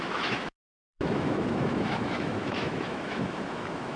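Outdoor wind noise on the camera microphone, with faint small ticks. It breaks off into total silence for half a second at a cut about a second in, and there is a single light click a little before three seconds.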